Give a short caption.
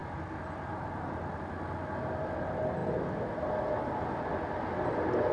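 Two diesel-electric freight locomotives approaching on dynamic braking, holding back a loaded stone train on a downgrade: a steady tonal drone of engines and braking gear that grows louder as they draw near.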